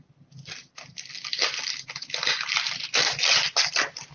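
A wrapper on a pack of 2015-16 Upper Deck O-Pee-Chee Platinum hockey cards being torn open and crinkled by hand. The crinkling starts about half a second in and runs in quick, irregular rustles.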